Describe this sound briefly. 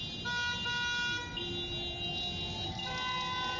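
Many horns honking at once.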